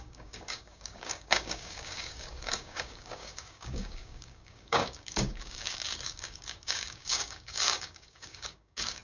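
Foil wrapper of a trading-card pack being torn open and crinkled by hand, a long run of crackling, with a few soft knocks around the middle.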